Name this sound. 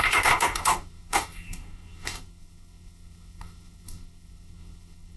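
computer keyboard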